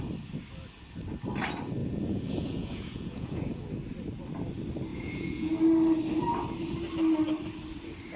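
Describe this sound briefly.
Steel launching cradle carrying a barge rolling down slipway rails.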